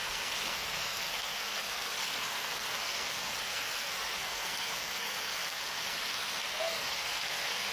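Heavy rain falling steadily on a muddy, waterlogged yard and the leaves of surrounding trees: a dense, even hiss.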